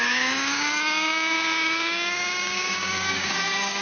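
Electric rotor motors and twin propellers of an RC bi-rotor helicopter whining as it hovers, the pitch climbing slowly and steadily.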